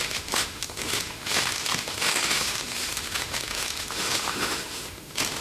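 Clear plastic packaging bag crinkling and rustling as it is handled, in irregular crackles that die down about five seconds in.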